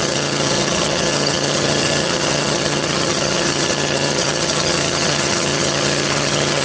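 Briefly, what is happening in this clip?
Pressure washer running steadily.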